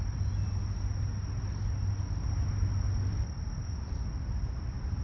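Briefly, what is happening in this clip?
Steady high-pitched trilling of crickets in a woodland insect chorus, over a low background rumble.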